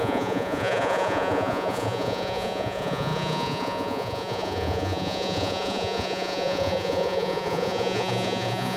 Martin Buber St, Jerusalem - Corridor at Bezalel Academy of Art and Design.
Bezalel Academy of Art and Design.
Gallery, corridor, Sound work.